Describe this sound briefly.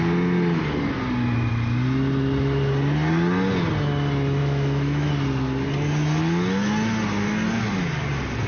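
1983 Yamaha SS 440 snowmobile's two-stroke engine heard from on board at race pace.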